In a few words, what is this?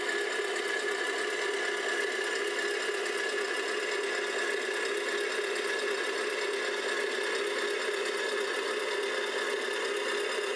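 RC truck motor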